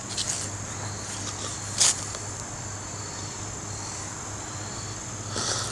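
A steady, high-pitched chorus of insects such as crickets, with a few brief scuffs, the loudest about one and a half seconds in.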